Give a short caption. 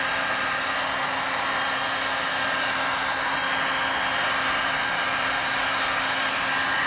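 Heat gun running steadily, its fan blowing hot air onto an acoustic guitar side clamped in a bending form to heat and set the bend, with a steady motor hum under the rush of air.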